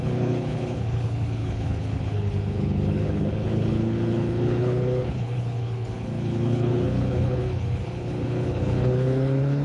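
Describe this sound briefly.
1955 VW Beetle's air-cooled flat-four engine heard from inside the car: idling.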